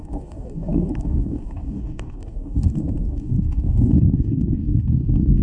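Underwater sea noise picked up by a submerged camera: a muffled low rumble of moving water that swells a little in the middle, with faint scattered crackling clicks.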